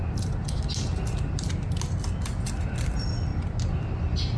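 Paper backing being peeled off adhesive Talon grip tape, and the gritty tape being pressed and rubbed by hand onto a Glock 26's polymer frame: a run of small, irregular crinkling clicks over a low, steady hum.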